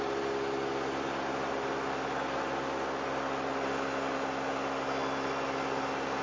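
Single-engine light aircraft's piston engine and propeller running at a steady pitch, heard inside the cockpit over an even hiss of airflow.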